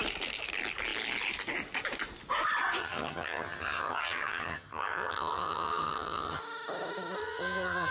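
Small dogs vocalising: sharp, noisy sounds in the first half, then a long cry that wavers up and down in pitch from about five and a half seconds in.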